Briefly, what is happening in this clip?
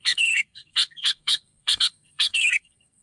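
Sooty-headed bulbul (kutilang) singing vigorously: loud, quick phrases of short chattering notes, one after another with brief gaps between them.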